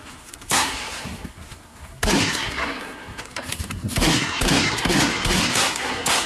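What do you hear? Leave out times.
Gunfire in an exchange of shots.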